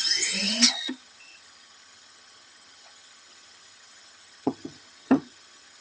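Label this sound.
drone motors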